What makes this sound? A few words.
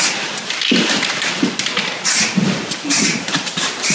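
spray paint can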